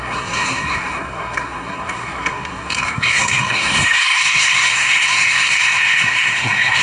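Loose steel pieces clinking and jangling as they are handled by a lifting magnet on a John Deere 245G LC rail excavator: a few separate clinks at first, then a dense metallic jangling from about two and a half to three and a half seconds in.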